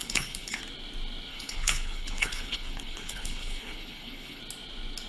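Scattered sharp clicks from a computer mouse in use, a few per second and unevenly spaced, over a faint low steady hum.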